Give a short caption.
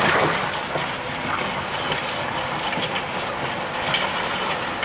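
Boiled crawfish and vegetables pouring out of a perforated aluminum boil basket onto a newspaper-covered table: a continuous rushing, rustling clatter with short bursts.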